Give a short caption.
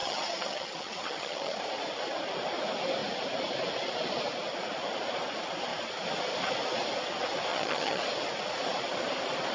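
Steady rushing wind noise on the microphone of a camera mounted on a fast-moving bicycle, mixed with the rolling noise of the tyres on asphalt.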